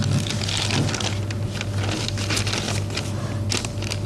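Marker pen writing on a whiteboard: a run of short, irregular scratchy strokes and taps, over a steady low hum.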